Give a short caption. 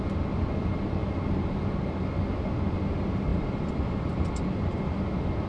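Steady running noise of a Boeing 767-300ER heard inside its flight deck on the ground.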